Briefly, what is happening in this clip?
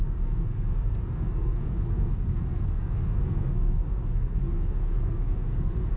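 Steady road and engine rumble inside a moving car's cabin.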